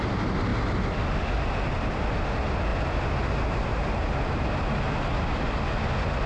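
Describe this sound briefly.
Motorcycle riding at road speed.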